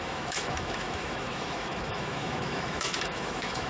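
Small items being handled on a table: two sharp clicks, about half a second in and about three seconds in, the second followed by a few lighter clicks, over a steady background hiss.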